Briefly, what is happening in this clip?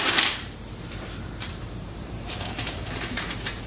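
Parchment paper rustling and crinkling in several bursts.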